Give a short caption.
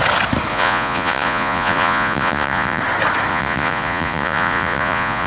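Hoofbeats of a chestnut horse trotting on sand arena footing.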